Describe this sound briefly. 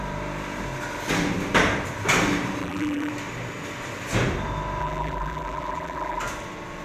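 Hydraulic fly ash brick press running through a pressing cycle: a steady machine hum with a series of metallic clanks and knocks as the press and mould move and a row of freshly formed bricks is pushed out onto the pallet.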